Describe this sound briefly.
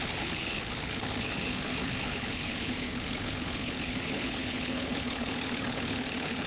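Diesel injection-pump test bench driving a Stanadyne rotary injection pump during a fuel-delivery calibration run: a steady mechanical hum with a high hiss.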